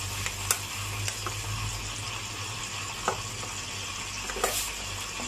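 Sugar being poured from a plastic bag into a cup: a few short crinkles and ticks from the bag, with a cluster near the end, over a steady background hiss and a low hum.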